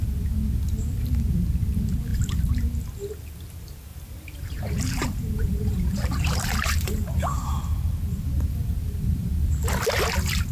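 Water sloshing and splashing around a person wading out of a cold pond, in a few separate splashes from about four and a half seconds in, the loudest near the end, over a steady low rumble.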